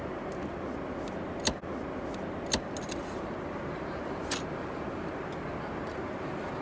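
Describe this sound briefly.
Steady roar of a Boeing 747-8 airliner cabin, with a few sharp clicks and knocks from a business-class tray table being released and pulled out.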